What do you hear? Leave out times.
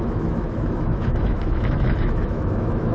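Car road noise heard from inside the cabin while driving through town streets: a steady low rumble of engine and tyres, with an engine hum that comes and goes.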